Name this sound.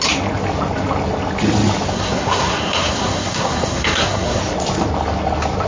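spoon and pot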